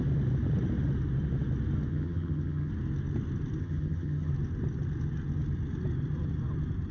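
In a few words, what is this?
boat engine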